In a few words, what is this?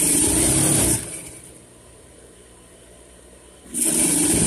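sewing machine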